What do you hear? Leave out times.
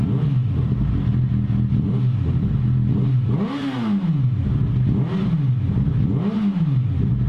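Honda CB1000R's inline-four engine on a dynamometer, heard through a Scorpion Serket Parallel slip-on exhaust idling and blipped sharply several times.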